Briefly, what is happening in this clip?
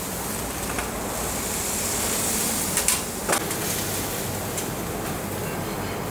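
Thick bone-in steaks sizzling on the grill of a Josper charcoal oven, a steady noise over a faint low hum.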